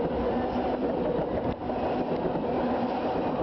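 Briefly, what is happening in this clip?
Freight train tank cars rolling past at close range.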